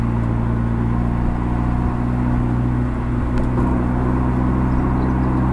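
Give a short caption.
Mercedes-AMG CLA45's turbocharged four-cylinder engine running under way at a fairly steady speed, its pitch drifting slightly up and down, over steady tyre and road rumble.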